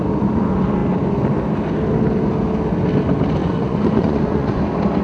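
Racing powerboats' outboard-style engines running at speed in the distance, a steady drone.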